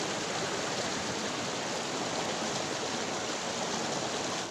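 Shallow stream rushing loudly over rocks, a steady water noise that cuts off abruptly near the end.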